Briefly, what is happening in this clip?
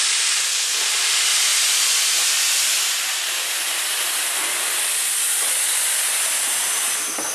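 Merchant Navy class steam locomotive 35018 British India Line moving slowly with its cylinder drain cocks open, jetting steam with a loud hiss.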